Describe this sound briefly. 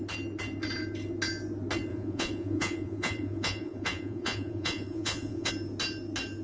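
Hand hammer forging a red-hot knife blade on a steel anvil.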